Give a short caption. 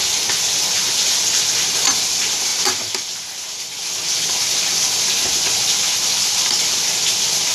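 Steady hiss of water running out of a dismantled stopcock, left open to drain because the supply cannot be shut off. There are a few light clicks of hands on metal pipe fittings.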